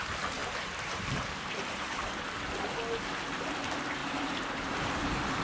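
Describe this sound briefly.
Water spilling over a small weir gate in a narrow canal, a steady rushing splash.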